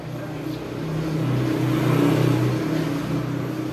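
A motor vehicle's engine passing by, its steady hum growing louder to a peak a little past two seconds in and then fading.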